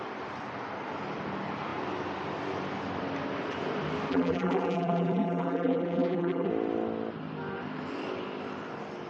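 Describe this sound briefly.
Steady road traffic noise.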